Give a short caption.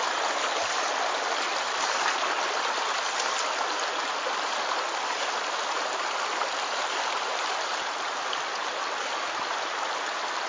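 Shallow stream running over a stony bed: a steady rushing babble of water, with a few faint ticks.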